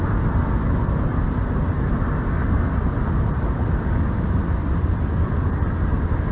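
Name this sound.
ambient noise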